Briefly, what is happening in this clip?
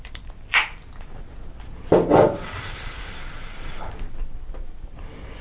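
A person sniffing perfume sprayed on her wrist.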